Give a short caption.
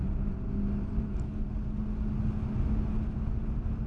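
Snowmobile engine under way on a trail.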